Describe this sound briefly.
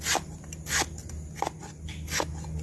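A kitchen knife slicing a firm green vegetable into rounds on a round wooden chopping board.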